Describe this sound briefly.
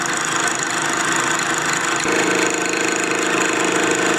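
Milling machine spindle driving a hand-ground fly cutter that thread-mills an 8 mm metric thread in one cut to full depth: steady running and cutting noise.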